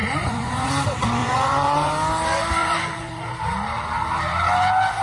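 Drift car's engine revving hard as it slides sideways through a corner, with its tyres squealing. The revs climb, drop about three seconds in, then climb again.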